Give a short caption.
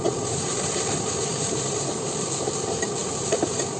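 Noodles sizzling in a frying pan, with a utensil stirring and scraping against the pan.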